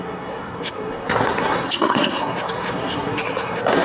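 Tennis ball struck by rackets and bouncing on a hard court during a short rally: a handful of sharp pops, irregularly spaced, starting about a second in, over a low crowd murmur.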